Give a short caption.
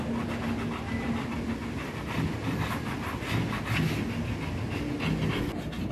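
Hand-squeezed plastic soft-drink bottle pressing contact cement out through a small hole in its cap onto a board edge: quiet, irregular squeezing sounds.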